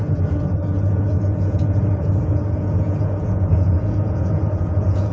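Steady running noise inside the car of an ER9M electric multiple unit under way: a low rumble with a steady hum.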